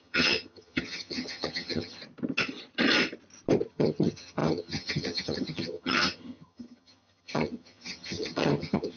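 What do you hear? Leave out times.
Hand-cranked drill of a Rock Island Mfg. Co. cast-iron vise-drill-anvil combination tool boring through a wooden block. Irregular sharp clicks and knocks from the cranked mechanism, with stretches of scraping as the bit cuts.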